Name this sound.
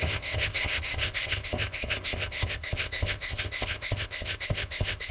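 jeweler's saw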